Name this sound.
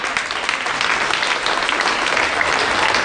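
applause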